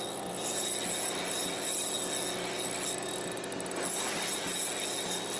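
Daiwa Exist spinning reel being cranked steadily, its gears and line roller whirring as a hooked squid is reeled in, over the constant drone of the boat's machinery.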